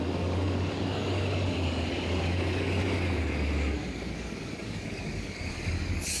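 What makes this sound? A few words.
diesel engine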